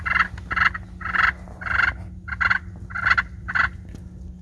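Wild turkeys yelping: a regular series of about eight short calls, roughly two a second, followed by a single sharp click near the end.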